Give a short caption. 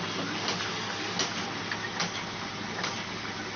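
Biomass-fired steam plant running, with a steady hiss of steam and a low hum.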